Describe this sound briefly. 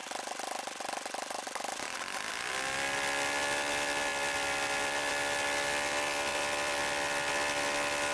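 OS FS-40 four-stroke glow engine driving an APC 11x6 propeller on its first run after a rebuild.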